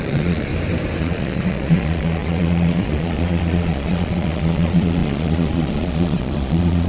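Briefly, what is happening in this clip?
Boat engine running steadily, a low even drone.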